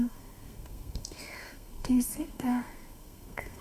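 A woman whispering close to a fluffy-covered microphone, with a few short voiced syllables and small clicks between them.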